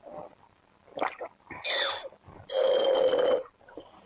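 Drink being sucked up through a straw: a few short soft sips, then a loud gurgling slurp near the middle and a longer, louder slurp of about a second with a steady buzzing pitch.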